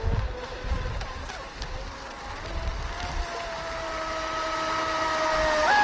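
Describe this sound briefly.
Electric RC scale race boat's brushless motor (TP 4050 1700kv on 4S) whining as the boat runs, first at a lower part-throttle pitch.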